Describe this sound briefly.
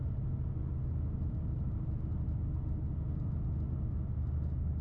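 Truck's diesel engine droning steadily at highway cruise, with tyre and road noise, as heard from inside the cab. The sound stays even throughout, with no gear changes or other events.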